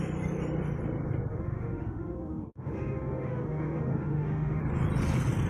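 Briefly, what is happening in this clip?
Motorcycle engine running steadily while riding, with a low, even hum.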